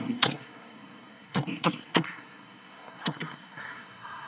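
Computer keyboard keys being typed: about half a dozen separate clicks at an uneven pace.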